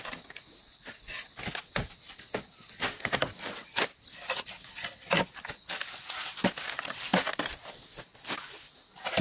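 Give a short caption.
Dry leaves being crumpled and torn by hand while dry bamboo sticks are handled to kindle a fire: irregular crackling and rustling, with a few sharper clicks.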